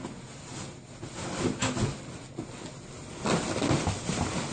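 Thin plastic shopping bag rustling and crinkling as a hand rummages in it, in a few short spells, the longest about three and a half seconds in.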